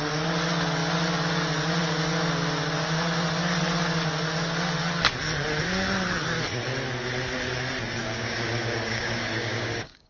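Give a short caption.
A drone's electric motors and propellers whir close to the microphone, their pitch wavering up and down as the drone fights a gusty wind that buffets the mic.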